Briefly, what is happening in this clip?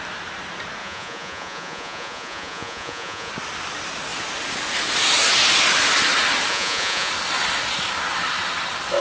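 Steady heavy rain.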